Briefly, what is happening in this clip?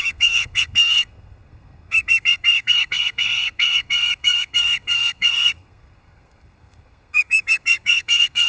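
Osprey calling close to the microphone.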